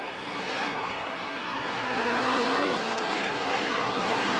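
Stock cars racing around a short oval track, several engines running hard at speed together with a steady, even level.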